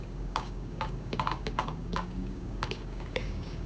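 A metal spoon clicking against a plastic bowl while soup is eaten: about a dozen light, sharp clicks, several in quick succession near the middle.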